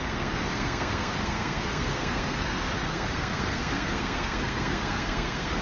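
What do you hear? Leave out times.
Steady rushing of a whitewater mountain stream cascading over rocks below a waterfall.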